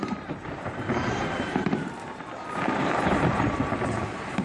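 Fireworks display: a continuous dense crackling and booming of bursting aerial shells, with a sharp bang near the end.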